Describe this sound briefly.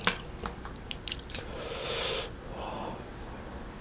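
Wooden chopsticks stirring rice into a bowl of mulhoe, Korean cold raw-fish soup in an iced broth, with irregular clicks and knocks against the ceramic bowl.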